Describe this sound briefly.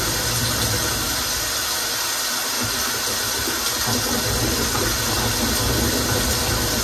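Steady rain, heard as an even hiss.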